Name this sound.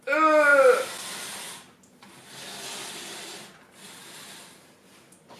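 breathing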